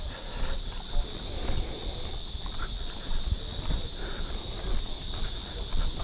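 Steady high-pitched chorus of insects, with irregular low rumbling and an occasional light knock beneath it.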